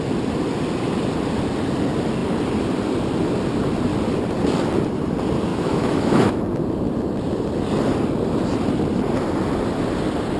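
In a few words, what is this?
ocean waves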